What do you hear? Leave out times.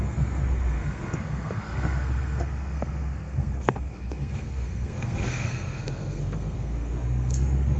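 Inside a moving car: a steady low rumble of engine and road noise, with a few faint clicks.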